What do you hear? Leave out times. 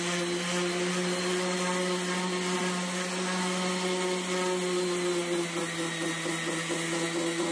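DeWalt random orbital sander running steadily with a worn 60-grit disc, sanding a grooved metal band saw table top.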